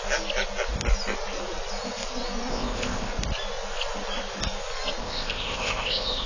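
Bush ambience: a steady drone of insects with occasional faint bird chirps, and a few soft knocks.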